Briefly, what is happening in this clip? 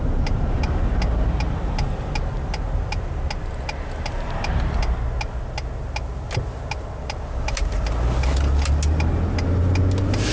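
Ford F-150 pickup heard from inside the cab while driving slowly: steady road and engine rumble.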